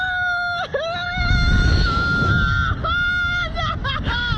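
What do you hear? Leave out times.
Screams and laughing yells from riders just launched on a slingshot reverse-bungee ride.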